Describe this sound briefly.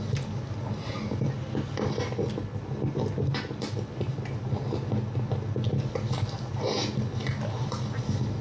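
Close-up mouth noises of a person drinking iced coffee from a plastic cup: small wet clicks, sips and swallows.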